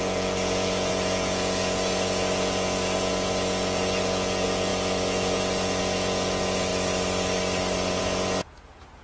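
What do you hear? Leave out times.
Two-stroke chainsaw running at high, steady revs while cutting into a block of wood.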